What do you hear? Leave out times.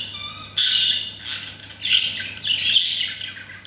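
Budgerigars chirping and chattering: quick runs of short, high calls one after another.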